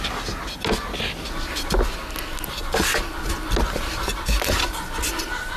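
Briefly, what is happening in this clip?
Long thin wooden rolling pin rolling out a sheet of dough on a wooden board: soft rubbing strokes with scattered light knocks of the pin against the board.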